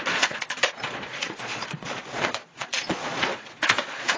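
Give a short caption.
Drywall knife scraping joint compound along the board seams, in irregular scrapes and clicks, with the knife clacking and scraping against a mud pan as it is loaded and wiped clean. This is a level 2 finish pass.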